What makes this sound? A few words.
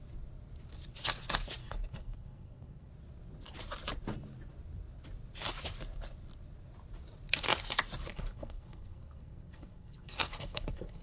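book pages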